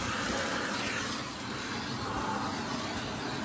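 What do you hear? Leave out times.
Vacuum cleaner running, its hose and nozzle tool drawn over carpeted stairs: a steady rush of air whose tone keeps rising and falling as the nozzle works the carpet, with scattered clicks of beads and sequins being sucked up the hose.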